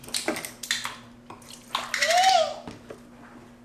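A plastic water bottle cap twisted open with a few short clicks, then a drink poured from a jug into a glass for about a second, loudest about two seconds in, its pitch rising and falling as it fills.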